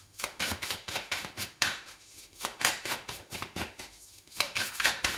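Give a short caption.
A tarot deck shuffled hand over hand, the cards slapping and flicking against each other in quick runs of clicks.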